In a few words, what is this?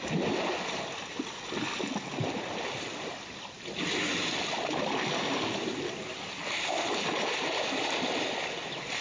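elephant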